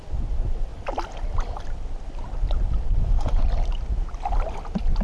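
Wind buffeting the microphone, with light splashing of water as a landing net holding a trout is dipped into the shallows.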